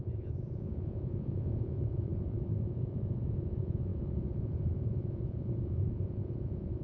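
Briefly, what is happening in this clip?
Steady road and engine rumble inside a car's cabin at highway speed.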